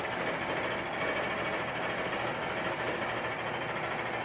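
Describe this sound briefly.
Industrial centrifuge with a stainless-steel drum running: a loud, steady mechanical noise of the motor and spinning drum that holds even throughout.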